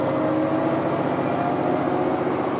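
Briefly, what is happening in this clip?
KiHa 127 diesel railcar's Komatsu diesel engine and transmission pulling away from a station, heard inside the passenger cabin. The engine note rises steadily in pitch as the railcar gathers speed.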